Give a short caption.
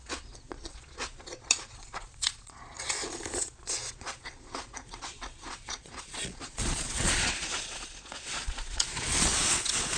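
Close-up crunching and chewing of crispy rice pancake (banh xeo) eaten with fresh vegetables: irregular crisp bites and crackles throughout.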